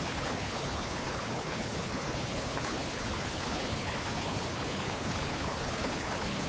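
Steady, even noise with no distinct sounds in it, reaching from deep rumble up to hiss.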